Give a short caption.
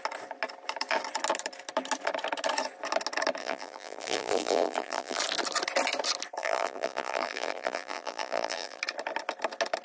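Plastic spudger scraping and picking old display adhesive off the rim of an iMac's case: a faint, irregular run of small clicks, scratches and peeling sounds.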